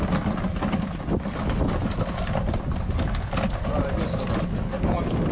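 Strong wind buffeting the microphone, a continuous low rumble, with scattered knocks and rattles as a mud crab is shaken out of a crab pot into a plastic tub.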